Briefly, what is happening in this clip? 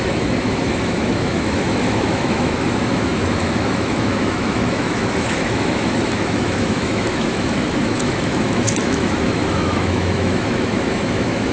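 Steady road-traffic rumble with no let-up.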